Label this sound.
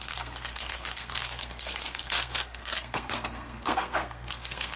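plastic bag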